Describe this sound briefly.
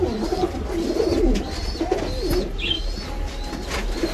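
A mixed chorus of caged birds: doves cooing under repeated short, high chirps from small birds.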